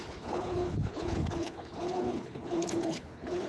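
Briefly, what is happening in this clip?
Electrolux 15 kg Turbo top-loading washing machine agitating a rug in soapy water.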